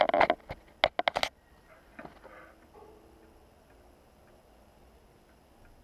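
Handling noise from an action camera: a quick run of sharp clicks and rubbing as fingers touch the camera body in the first second and a half. After that there is only faint, steady room tone.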